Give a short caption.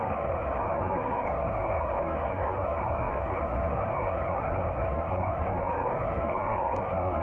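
Steady cabin noise inside a Boeing 737-800 airliner in flight: an even rush of air and engine noise with a low rumble underneath.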